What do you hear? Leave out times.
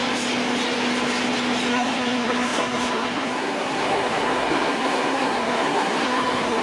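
Detachable chairlift machinery running steadily.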